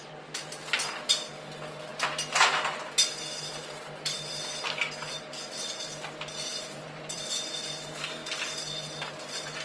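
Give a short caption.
Perforated steel trays of chilli-coated cashews clinking and clattering as they are handled, with the nuts rattling as they are tipped from one tray into another.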